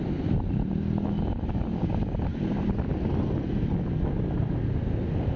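Steady low wind rumble buffeting the microphone of a camera moving along a road, with traffic engine noise mixed in.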